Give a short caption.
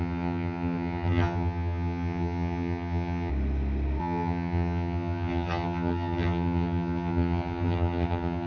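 Hydraulic excavator's diesel engine running steadily under digging load, with occasional sharp knocks and cracks as the bucket tears into a bamboo clump's roots and soil.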